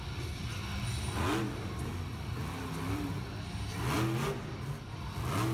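Max-D monster truck's supercharged V8 running loud, revving up and down about three times as it holds a wheelie.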